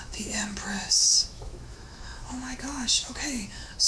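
A woman speaking softly under her breath, half-whispered words in two short stretches, with a sharp hissing 's' about a second in.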